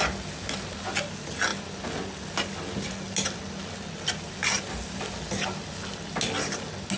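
A spatula stirring sisig in a hot pan: irregular scrapes and knocks against the pan about twice a second over a steady sizzle of frying.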